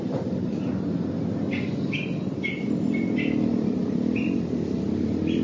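Steady rumble of road traffic, with a vehicle engine humming louder from about three seconds in. Short high chirps or squeaks come in a quick series over the middle of the stretch and once more near the end.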